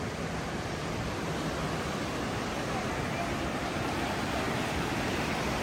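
River water pouring through the open gates of a weir and churning into white water below it: a steady rushing noise, growing slightly louder near the end.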